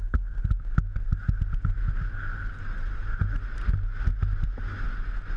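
Mountain bike rattling at speed down a rough dirt trail, heard from the rider's helmet camera: a string of irregular sharp knocks and clatters from the bike over bumps and stones. Under them run a heavy low rumble and a steady high whir.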